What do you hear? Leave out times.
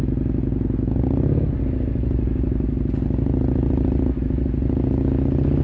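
Motorcycle engine running at low speed through slow traffic, as heard from the rider's camera.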